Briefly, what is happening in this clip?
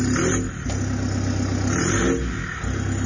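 VW Passat 2.0 common-rail TDI four-cylinder turbodiesel heard at the tailpipe of a 3.5-inch straight-pipe exhaust, idling steadily.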